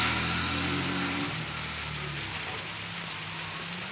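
Small step-through motorcycle engine pulling away, steadily getting quieter as the bike rides off.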